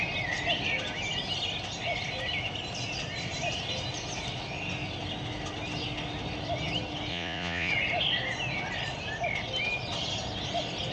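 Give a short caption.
Many small birds chirping and twittering together, a steady dense chatter of short quick calls.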